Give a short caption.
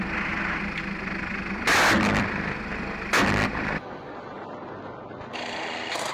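Attack helicopters firing rockets.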